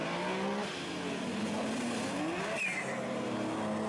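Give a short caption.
A line of classic cars driving past on a circuit, several engines at once, each note rising and falling in pitch as it passes.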